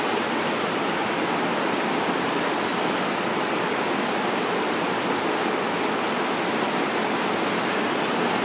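Steady, even rushing noise from a KTM Komuter electric train standing at the platform with its on-board equipment running, carrying under a large station train-shed roof.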